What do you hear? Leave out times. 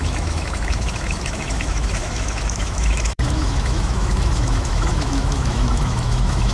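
Small garden fountain: a thin stream of water pouring from a stone cherub's jar into a lily pond, a steady trickle and splash.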